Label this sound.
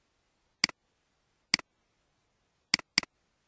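computer mouse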